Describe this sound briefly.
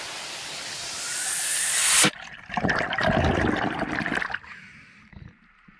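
Water around an underwater action camera.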